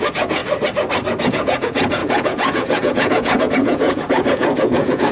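Hand file rasping along cured West System Six10 thickened epoxy on a fibreglass sailboat gunwale, in a rapid, even scraping of roughly ten strokes a second. The file is taking off the excess epoxy to level the repair flush with the rail.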